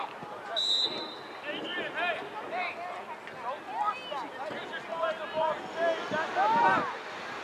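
Voices shouting across a soccer field, from players and spectators, with a short, steady, high referee's whistle blast about half a second in.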